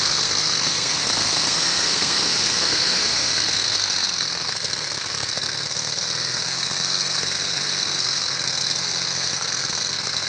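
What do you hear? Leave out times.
1910 Douglas motorcycle's flat-twin engine running on its stand, just after being started.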